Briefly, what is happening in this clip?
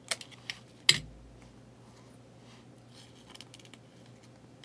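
Trading cards and clear plastic card sleeves being handled.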